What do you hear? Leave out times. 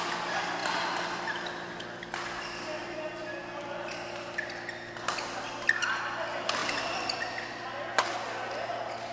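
Badminton rackets striking a shuttlecock during a doubles rally: sharp clicks at irregular intervals, echoing in a large hall, with players' voices and a steady electrical hum underneath.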